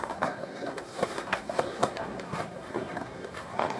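A mail parcel being opened by hand: packaging rustling and crinkling, with many small irregular clicks and scrapes.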